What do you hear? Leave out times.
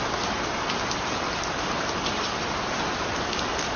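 Steady rain falling, with scattered light drop ticks over an even hiss.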